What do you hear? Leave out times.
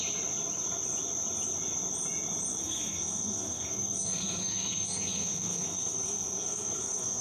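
Insects trilling in a steady high chorus.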